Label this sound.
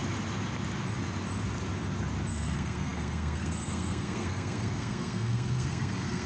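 bus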